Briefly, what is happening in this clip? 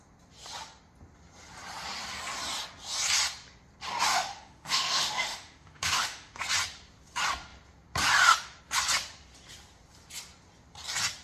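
A plastic comb scraped again and again across wet paint on a stretched canvas, texturing the underpainting.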